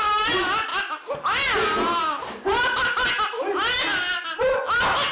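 A toddler laughing hard, high-pitched belly laughs in several long bursts with short breaths between them.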